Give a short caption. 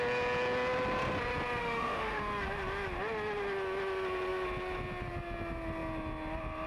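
Yamaha race motorcycle's engine running hard at high revs, heard from on board the bike, over steady wind rush.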